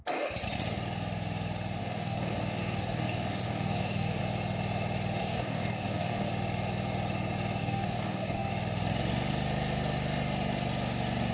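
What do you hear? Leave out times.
A Honda GCV530 16 hp V-twin on a ride-on mower is cranked briefly by the starter, catches and runs steadily on its test run after a carburettor service and new spark plugs.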